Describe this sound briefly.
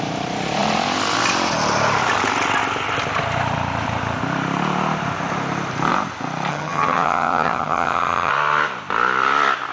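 Dirt bike engine revving up and down over and over, its pitch rising and falling as the throttle is worked.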